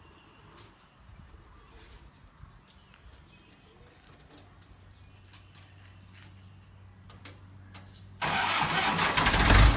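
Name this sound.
tractor engine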